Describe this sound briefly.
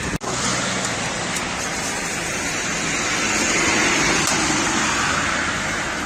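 Steady noise of road traffic.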